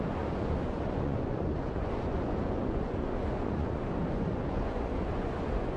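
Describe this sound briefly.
Freefall wind rushing over the camera microphone: a loud, steady buffeting noise at skydiving speed.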